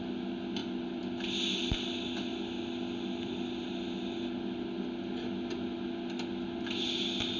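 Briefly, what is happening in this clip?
TIG welder tack-welding thin stainless steel exhaust tube sections held in a jig.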